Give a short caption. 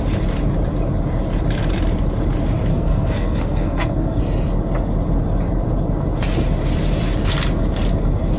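Chewing and soft mouth noises over the steady low hum of a parked car's cabin.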